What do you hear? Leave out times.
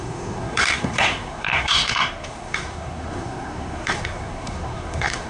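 A steel spoon tapping and clicking against a plastic bowl and the plastic moulds of a microwave idli stand while ladling semolina batter. The light clicks are scattered.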